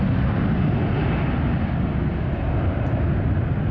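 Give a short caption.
Boeing 737-300's CFM56-3 turbofan engines at takeoff thrust, a loud, steady roar with a faint high whine, as the jet makes its takeoff run.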